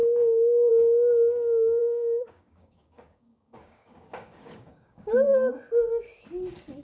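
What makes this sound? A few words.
child's voice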